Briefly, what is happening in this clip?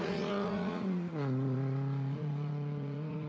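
Renault Clio Williams rally car driven hard on a stage, its engine revving up and dropping again and again through gear changes and lifts for corners as it approaches, passes and pulls away.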